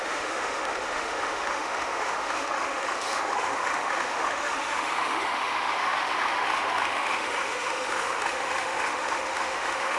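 MTZ tractor's diesel engine running steadily at idle, with one brief click about three and a half seconds in.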